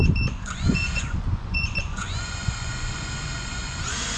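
Six-inch FPV quadcopter's brushless motors arming and spinning up with a rising whine that settles to a steady idle, with short paired beeps twice early on. Near the end the whine climbs in pitch and loudness as the throttle comes up for the hover test.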